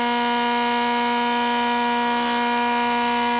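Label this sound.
planer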